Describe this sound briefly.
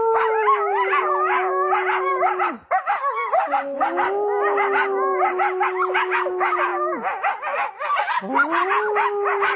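A pet coyote and a dog howling together.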